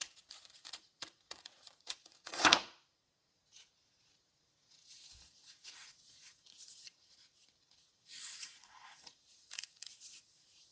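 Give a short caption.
Scissors cutting a sheet of paper: a series of crisp snips with paper rustling between them.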